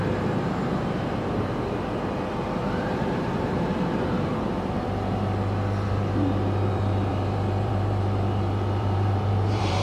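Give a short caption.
Motors and axis drives of a five-axis CNC stone bridge saw running as its head moves into position: whines that rise and fall.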